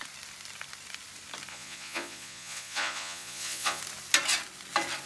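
A metal scraper pushes and tosses corn kernels across a hot steel flat-top griddle over a faint sizzle. Sharp scraping strokes come about once a second from about two seconds in.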